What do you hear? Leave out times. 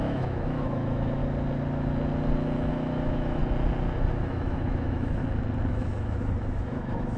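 Honda CB500F parallel-twin motorcycle engine under way, heard with steady wind rush.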